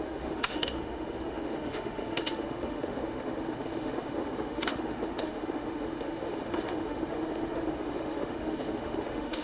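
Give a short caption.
Drill press running steadily with a microstop countersink cage, cutting countersinks for flush rivets in a thin rail plate. Scattered sharp clicks and ticks sound over the steady motor and cutting noise.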